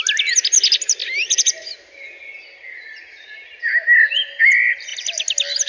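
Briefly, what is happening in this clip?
Birdsong.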